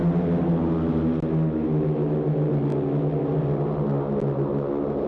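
Several speedway motorcycles racing, their single-cylinder methanol engines running hard at high revs in a loud, steady note with several overlapping pitches. The sound drops out very briefly about one and a half seconds in.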